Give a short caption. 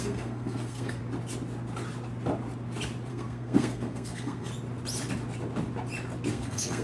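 Boxing sparring: dull thuds of gloved punches and footwork, with shoes squeaking and shuffling on the gym mats. The thuds come at irregular intervals.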